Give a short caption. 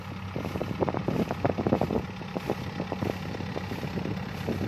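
Kubota DC-70 combine harvester's diesel engine running steadily under harvesting load.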